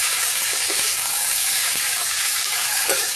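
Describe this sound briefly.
Chicken pieces sizzling steadily as they fry in hot mustard oil with browned onion, garlic and chilli.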